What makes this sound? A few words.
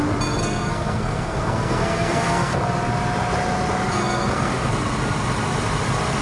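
car engine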